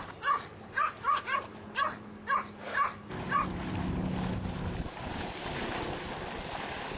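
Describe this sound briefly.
Pomeranian yapping.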